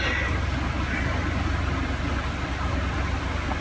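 A man's stifled yawn: faint breathy air in the first second or so, over a steady low room hum.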